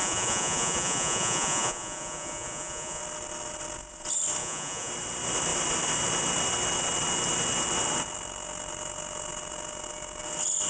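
CNC machine drilling dowel holes with a through-coolant drill on a multi-axis head, coolant spraying hard around the bit over a steady high whine. The loud spray-and-cutting hiss comes in two spells of two to three seconds, with quieter running between and a short sharp burst about four seconds in and again near the end.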